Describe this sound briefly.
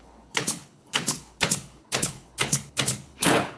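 Cordless drill driving a hole saw through plywood, cutting in more than a dozen short bursts.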